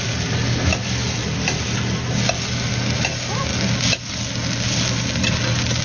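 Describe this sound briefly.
Sprouted mung beans sizzling as they fry in a stainless steel saucepan while a metal spoon stirs them, with irregular clicks and scrapes of the spoon against the pan. A low steady hum runs underneath.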